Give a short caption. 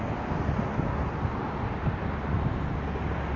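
Wind buffeting the phone's microphone in choppy low rumbles, over a steady hiss of expressway traffic.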